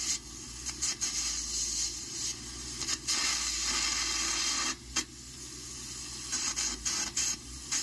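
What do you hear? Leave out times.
Air carbon arc gouging torch running at over 400 amps, cutting out a crack in a loader bucket before it is welded.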